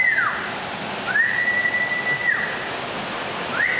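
A person whistling three times: clear, level notes that swoop up and down, a recall whistle calling a trained bird in to land on an outstretched hand. Under it runs a steady hiss.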